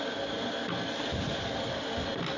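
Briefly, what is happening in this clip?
A chef's knife chopping root vegetables on a wooden cutting board.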